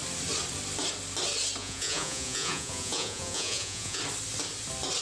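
Spatula scraping and stirring ground pork around a metal wok, the meat sizzling as it fries; the scraping strokes come about twice a second.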